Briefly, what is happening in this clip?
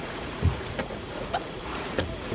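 Water slapping against a small boat's hull as it moves along a river, with several sharp knocks.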